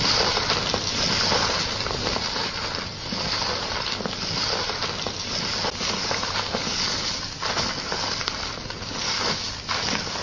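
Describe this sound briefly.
Wet, foamy squishing and crackling of shampoo lather as gloved fingers knead and scrub a lathered scalp, swelling and fading with each stroke.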